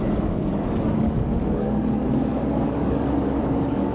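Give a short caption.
Front-loader garbage truck's diesel engine and hydraulics running steadily at a raised pitch while the lift arms hold a dumpster over the hopper.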